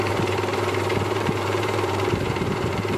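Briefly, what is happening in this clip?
Pen maker's lathe running with a steady, constant hum while an ebonite pen part is worked in its chuck.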